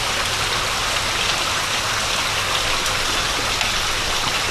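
Rain falling steadily, an even hiss, with one sharp tick about four seconds in.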